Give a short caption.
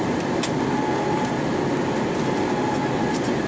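Steady cabin noise inside an Airbus A320-232 on approach, heard from a window seat over the wing: an even rumble from its IAE V2500 engines and the airflow over the fuselage, with a faint steady whine above it.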